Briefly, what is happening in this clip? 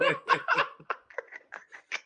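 A man laughing hard in quick, repeated bursts, in two spells.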